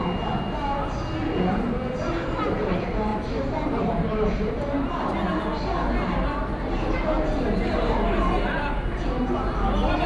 At the exit of the train station, Many people waiting to greet friends and family arrive at the station at the exit, the sound of message broadcasting station, Zoom H6+ Soundman OKM II
Zhabei, Shanghai, China, 23 November, 13:37